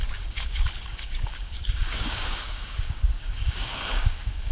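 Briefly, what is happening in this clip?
Wind buffeting the microphone in uneven gusts, over the soft hiss of small waves washing up onto a sand beach, the wash swelling now and then.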